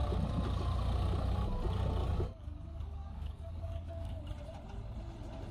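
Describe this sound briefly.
Swaraj 744 FE tractor's three-cylinder diesel engine running steadily as it pulls a trailer loaded with mud over a dirt track.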